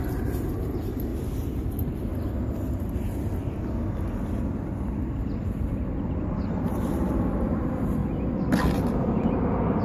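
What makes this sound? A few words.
engine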